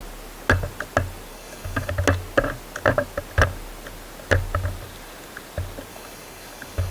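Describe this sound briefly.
Irregular clicks, knocks and dull thumps of footsteps in rubber clogs on wet rocks and of a speargun, fins and other diving gear bumping together, heard close up as handling noise on a head-mounted camera.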